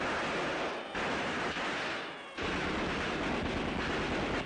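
Thompson submachine gun fire: three long bursts of rapid automatic shots with short breaks between them, the last burst the longest, about two seconds.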